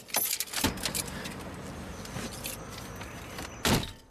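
Clicks and clatter of someone climbing out of the driver's seat of an SUV, then the car door shut with a heavy thud near the end.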